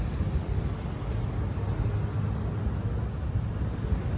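Steady low rumble from a 55 m superyacht's engines and propellers as it reverses into its berth, churning white water at the stern. A thin high whine comes in about a second in and runs until near the end.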